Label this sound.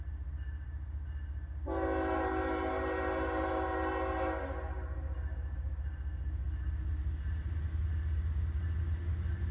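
train horn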